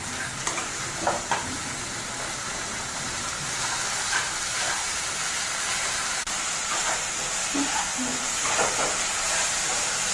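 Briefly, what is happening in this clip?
Onion-tomato masala with spice powders and ginger-garlic paste sizzling in a non-stick kadhai while a spatula stirs it, with irregular scraping taps of the spatula against the pan.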